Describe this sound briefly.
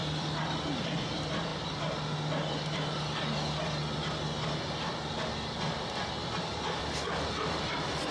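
GWR 57xx class 0-6-0 pannier tank steam locomotive approaching under steam.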